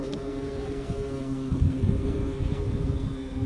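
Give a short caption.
A small motor's steady pitched hum, shifting slightly in pitch a couple of times.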